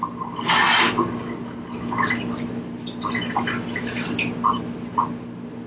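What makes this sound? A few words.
kitchen tap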